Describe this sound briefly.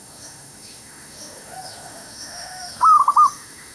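Zebra dove (merbuk, perkutut) cooing.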